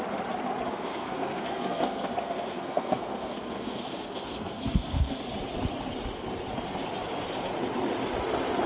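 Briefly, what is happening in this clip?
Miniature live-steam locomotive and its riding car running along the track, heard from the car behind the engine: a steady rolling rumble of wheels on rails.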